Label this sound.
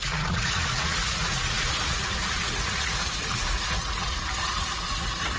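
sump pump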